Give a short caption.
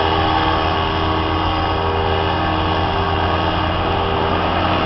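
Paramotor engine of a powered paraglider quad running with a steady drone as the quad descends for a touch and go.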